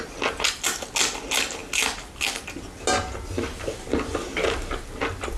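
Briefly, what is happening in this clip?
Close-miked chewing and lip-smacking of a mouthful of rice and curry eaten by hand.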